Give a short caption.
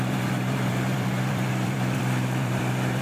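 New Holland crawler combine harvester cutting rice: its engine and threshing machinery run at a steady, constant pitch.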